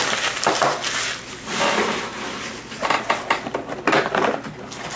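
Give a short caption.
A cardboard trading-card box and its sealed foil packs being handled on a wooden table: rustling and scraping of cardboard and wrappers, with a few sharp knocks.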